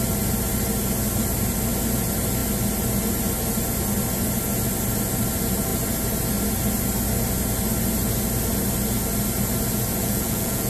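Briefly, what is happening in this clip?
Steady hiss with a mix of electrical hum tones from the CNC router and its shop equipment.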